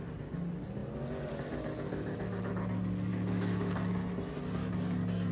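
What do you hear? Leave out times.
Pickup truck engine running steadily.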